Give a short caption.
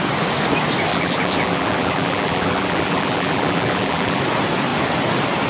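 Steady rushing of flowing water, like a waterfall or stream.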